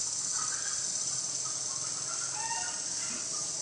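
Steady high-pitched chirring of insects, with a few short bird calls partway through.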